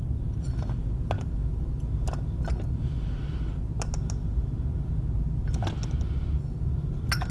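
Light metal clicks and clinks, about eight spaced unevenly, as steel rocker arms are set one by one onto the valves of an R53 MINI Cooper S cylinder head, over a steady low hum.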